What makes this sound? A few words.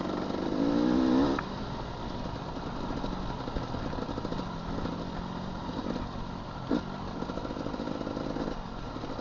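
motorcycle engine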